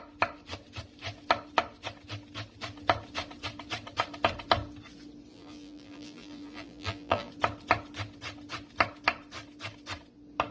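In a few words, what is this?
knife chopping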